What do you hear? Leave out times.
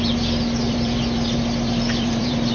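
Small birds chirping continuously in a busy chorus over a steady low hum.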